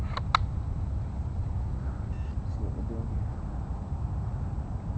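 Wind rumbling on the microphone, with two quick metallic clicks about half a second in, the second louder, from a semi-automatic rifle being handled.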